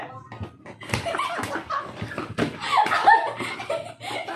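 Two young people laughing hard, with several sharp hand claps among the laughter.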